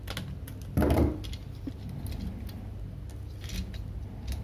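Small scissors clicking and snipping through the rubber transport ties on a plastic toy figure, with light handling of plastic parts; a louder knock about a second in.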